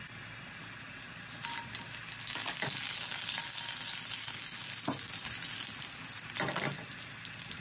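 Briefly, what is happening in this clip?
Tempering of cumin seeds and whole dried red chillies sizzling in hot oil in a frying pan, with a few sharp pops.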